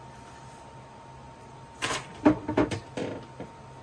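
A steady faint hum, then from about halfway a quick run of knocks and clatters as items are packed into an under-settee storage locker and its hatch lid is handled, the sharpest knock coming just after the clatter begins.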